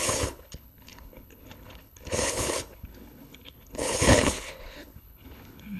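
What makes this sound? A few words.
noodle slurping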